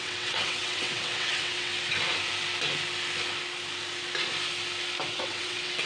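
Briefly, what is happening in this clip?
Wooden spatula stirring sliced potatoes and pointed gourd frying in oil in a steel kadhai: a steady sizzle broken by irregular scrapes and knocks of the spatula against the pan.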